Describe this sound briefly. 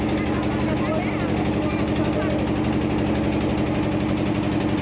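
An engine running steadily, a constant even hum, with people's voices faint underneath.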